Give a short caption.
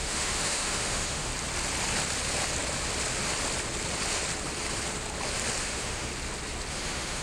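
Steady rush of open water where tidal currents meet, mixed with wind buffeting the microphone.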